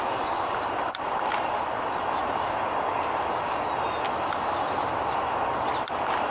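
Steady outdoor background hiss with a few faint, short, high bird chirps and a couple of small clicks.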